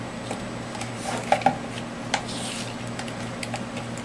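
Small plastic clicks and light handling noise as a multi-pin plastic wire connector is pushed together, with a close pair of clicks about one and a half seconds in. A steady low hum runs underneath.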